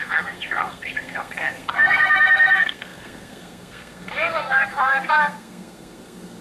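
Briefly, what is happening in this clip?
Playback of a recorded telephone call: a voice heard over a narrow phone line, not clear enough to make out.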